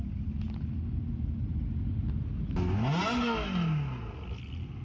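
Ferrari 360 Spider's V8 idling, blipped once about three seconds in: the engine note rises quickly and falls back to idle over about a second and a half.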